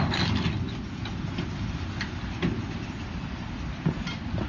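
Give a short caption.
A truck engine idling steadily, with scattered metallic clinks and knocks on top.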